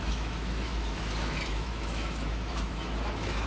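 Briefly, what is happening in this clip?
Hitachi ZX210-6HSD demolition excavator's diesel engine running steadily under load, with irregular cracks, knocks and clatter as its demolition tool breaks concrete and rubble falls.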